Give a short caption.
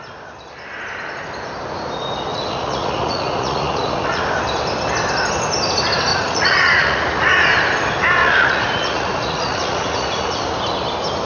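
Crows cawing in short runs of two or three calls, with smaller birds chirping higher up over a steady woodland background hiss.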